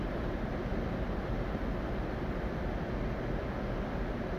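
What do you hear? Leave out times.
Diesel multiple unit engines idling at a station platform: a steady, unbroken drone with a low rumble and a constant engine hum.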